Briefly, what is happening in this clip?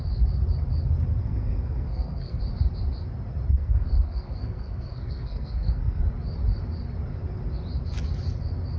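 Insects chirping in short high trills repeated at an even pace, over a low rumble on the microphone.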